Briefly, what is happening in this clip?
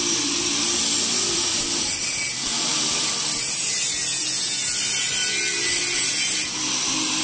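Electric angle grinder running against a steel piece clamped in a vise, a continuous loud grinding hiss. The sound shifts a few times as the disc bears in and eases off the metal.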